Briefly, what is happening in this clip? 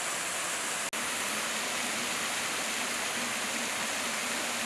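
A waterfall pours into a river with a steady, unbroken rushing of falling water.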